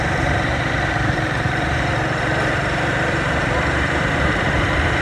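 Vehicle engine running steadily at low speed, with tyre and road noise from the dirt road.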